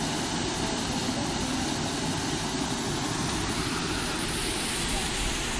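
Waterfall: water falling and splashing in a steady, even rush.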